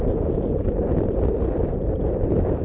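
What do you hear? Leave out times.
Wind buffeting the microphone over the steady drone of a Kawasaki Vulcan 900 cruiser's V-twin engine at road speed.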